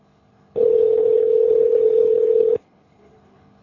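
Telephone line tone: one steady beep about two seconds long that starts and cuts off abruptly, heard over the phone line as the insulting call ends.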